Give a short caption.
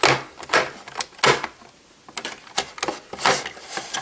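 Hard plastic clicking and knocking as a toy buckle is pushed and wiggled into the grooves of a plastic storage box, in an uneven string of sharp clicks and taps with short pauses between.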